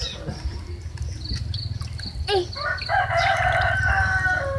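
A rooster crowing once: a short rising note at about two and a half seconds, then a long held call for about a second and a half. A faint high insect chirping pulses on and off.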